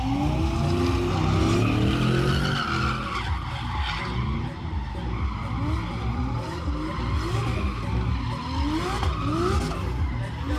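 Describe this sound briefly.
Drift cars' engines revving up and down over and over, with tyres squealing as the cars slide sideways.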